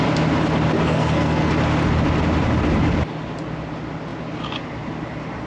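A steady low mechanical hum from machinery running in the background, with a faint click about half a second in. The hum cuts off abruptly about halfway through, leaving a quieter, even background noise.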